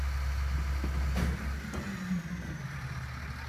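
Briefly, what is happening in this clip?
Rear-loader garbage truck running while its hopper is loaded.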